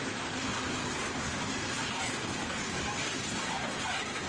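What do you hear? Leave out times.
Freight train's open-top cars rolling past at speed: a steady loud rumble of steel wheels on rail, broken by repeated clicks as the wheels cross rail joints.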